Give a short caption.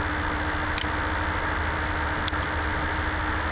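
Computer mouse clicking, about six short sparse clicks, over a steady low hum and hiss from the recording.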